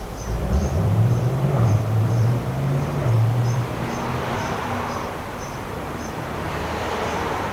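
Outdoor ambience: a short high chirp repeats about twice a second, under a low engine-like hum that swells about half a second in and fades out after about four seconds.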